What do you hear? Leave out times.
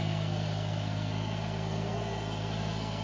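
Yanmar mini excavator's small diesel engine running steadily while the machine digs a trench.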